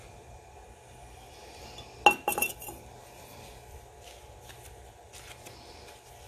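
A glass bottle and a steel knife blade clink together a little under two and a half seconds in: two or three quick, bright clinks with a short ring. Under them is a faint, steady low hum.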